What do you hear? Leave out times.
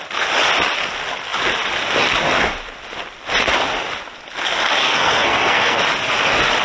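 Plastic tarp rustling and crackling as it is pulled back and gathered up by hand, in irregular bursts.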